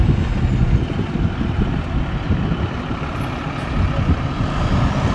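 Wind buffeting the microphone over a low, steady rumble, with the noise of an approaching passenger train building slightly in the last second or so.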